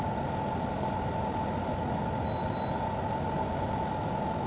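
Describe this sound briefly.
Steady drone of a ship's machinery and ventilation, with a constant whine on top.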